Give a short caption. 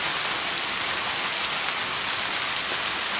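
Steady rain falling, an even hiss of many small drops. One sharp tick.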